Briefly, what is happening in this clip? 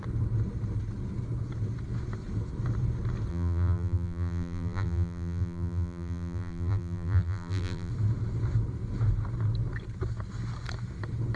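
Steady low rumble of wind and water rushing past a windfoil board under sail.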